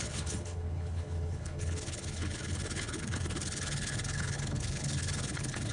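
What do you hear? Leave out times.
A white Crayola wax crayon rubbed back and forth over cardstock laid on a raised embossing folder, making a dry, scratchy rubbing in quick strokes.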